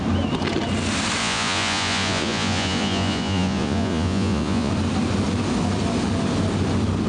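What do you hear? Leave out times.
Sprint car V8 engines running at a steady, even speed, heard from onboard the cars. The sound switches abruptly several times.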